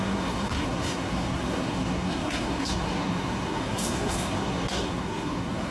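Kitchen clatter: several sharp knocks and clicks of kitchenware and cupboard doors, the loudest about four and a half seconds in, with a short hiss just before it, over a steady low hum.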